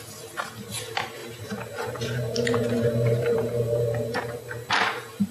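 Paper sheets of sermon notes rustling and crinkling in short, scattered scrapes and clicks as pages are leafed through in search of a lost page. A faint low hum runs through the middle, and a louder rustle comes about four and a half seconds in.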